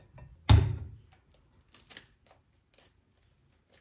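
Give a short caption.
Breakfast being made by hand: a kitchen knife clicking and scraping as an avocado is cut and scooped.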